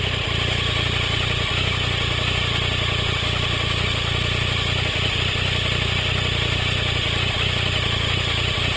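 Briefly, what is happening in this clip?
Triumph Tiger 1050's three-cylinder engine running under way with wind rush.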